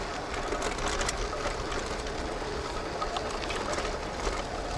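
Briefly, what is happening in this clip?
A BiciMAD shared bike rolling steadily over a gravel dirt track: tyres crunching on the grit, with a continuous fine rattle and clatter from the bike's frame and fittings.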